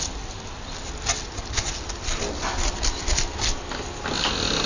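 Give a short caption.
A small lint brush scrubbing dust out of the hook race of a Necchi BU Mira sewing machine.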